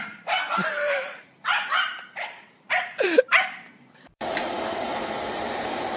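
Dogs barking and yipping in a quick run of short calls for about four and a half seconds. Then a robot vacuum cleaner's steady motor whir starts suddenly and runs on.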